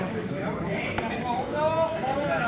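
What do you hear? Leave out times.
A group of men talking in the open.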